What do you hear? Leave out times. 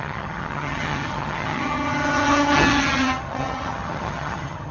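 Highway traffic passing, tyre and engine noise of cars and semi trucks.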